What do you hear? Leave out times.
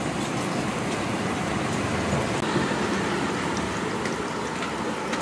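Batter-coated green chillies deep-frying in a wide iron karahi of hot oil: a steady sizzle.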